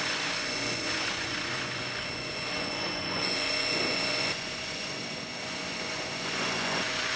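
Electric Ion-X RC helicopter's motor and rotors running close to the camera it carries: a steady high whine over a rushing hiss, shifting slightly in pitch and dipping a little about four seconds in.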